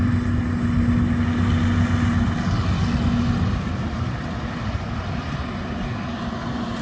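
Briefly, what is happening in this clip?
Kukje KC100 six-row rice combine harvester running as it cuts and threshes ripe rice: a steady engine and machinery drone with a constant hum.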